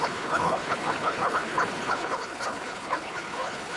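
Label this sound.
goose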